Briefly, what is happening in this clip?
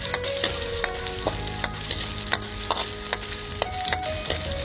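Food sizzling in hot oil in a pan while being stirred, with frequent sharp clicks and scrapes of a spatula against the pan.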